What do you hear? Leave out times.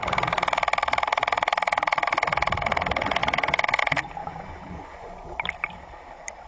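Water gurgling and rushing past an underwater camera, with low irregular rumbling surges and bubbling.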